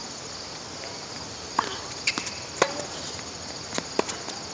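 Tennis rally on a hard court: a handful of sharp pops from the ball being struck by rackets and bouncing, starting about two seconds in, over a steady high buzz of insects.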